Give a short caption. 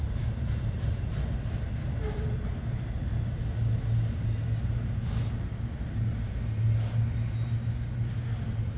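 Union Pacific freight train passing close by.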